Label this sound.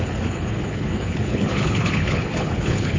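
car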